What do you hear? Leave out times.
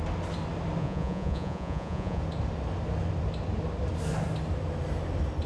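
Kawasaki-built light rail car in motion, heard from inside.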